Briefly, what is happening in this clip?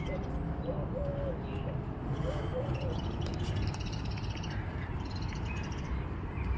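Birds calling.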